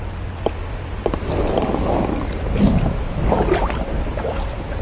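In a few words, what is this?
water splashing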